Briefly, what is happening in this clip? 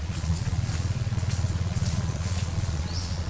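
Outdoor ambience: a steady low rumble like distant engine traffic.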